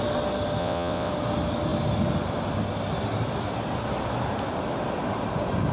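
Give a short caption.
Sydney Trains Tangara electric train at the platform.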